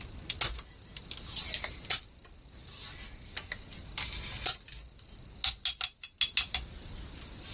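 Scattered sharp clicks and light metallic clinks of small hand tools being handled and set down on a workbench, with a quick run of clicks about five and a half to six and a half seconds in, over a faint steady high hiss.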